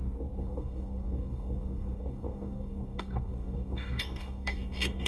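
Vehicle engine idling steadily, heard from inside the cab. One click about three seconds in, then a few light clicks and knocks near the end.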